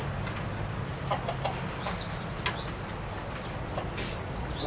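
Rhode Island Red chickens clucking as they are handled in their cage, a few short scattered calls with a louder call near the end.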